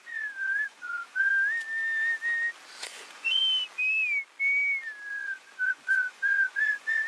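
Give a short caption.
A person whistling a slow tune, one clear note gliding up and down in short phrases with brief breaks between them.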